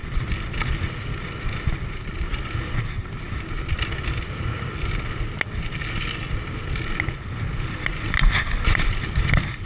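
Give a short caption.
Mountain bike riding down a dirt trail: a steady rumble of tyres and wind on the bike-mounted camera's microphone, broken by frequent sharp rattles and clacks of the bike over bumps.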